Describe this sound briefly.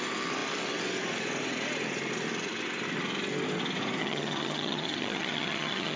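Small engines of vintage scooters and motorcycles running and revving as they ride off one after another.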